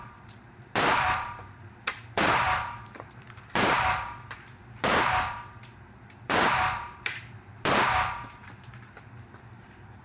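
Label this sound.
pistol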